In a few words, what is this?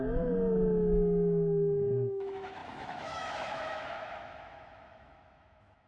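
canine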